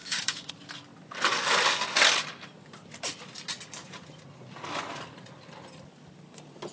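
Rustling and crinkling with scattered light clicks and knocks, from foil-faced foam insulation board being handled and pressed down between timber battens on a van floor. The rustling is loudest about one and a half seconds in, with a shorter burst about four and a half seconds in.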